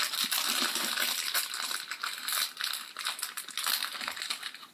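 Sweet wrapper crinkling: a steady run of small crackles, with a sharp click near the end.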